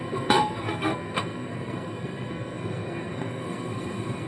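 Spice paste frying in oil in a steel kadai, a steady sizzle, with a metal spatula clinking against the pan three times in the first second and a half.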